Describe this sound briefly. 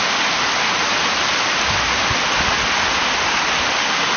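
Small woodland stream running over rocks and a low cascade, a steady rush of water.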